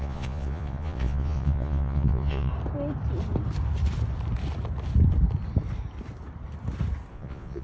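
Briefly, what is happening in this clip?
Hoofbeats of a ridden horse moving over the dirt of a riding arena: a run of dull thuds.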